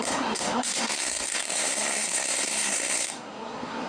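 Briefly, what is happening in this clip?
Workshop fabrication sounds in a run of short cuts: a handheld power tool running on steel parts, with sharp metallic clicks and knocks in between.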